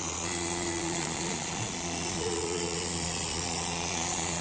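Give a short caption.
Komatsu hydraulic excavator's diesel engine running steadily, its pitch rising and falling a few times as it works.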